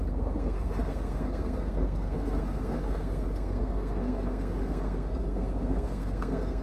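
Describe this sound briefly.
Low steady rumble of a river cruiser's engine running, mixed with wind on the microphone and water noise.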